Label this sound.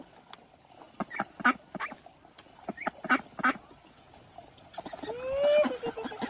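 duck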